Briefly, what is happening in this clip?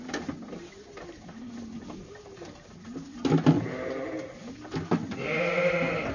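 Sheep bleating again and again in a barn, over the low, repeated cooing of pigeons.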